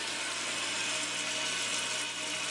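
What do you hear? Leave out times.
Toilet tank refilling after a flush through a Fluidmaster 400A fill valve: a steady hiss of water rushing through the valve with a high whine in it, and water splashing and churning into the tank.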